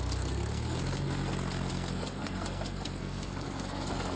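Small engine of a homemade mini tractor running steadily with a regular chugging beat, its note shifting about half a second in.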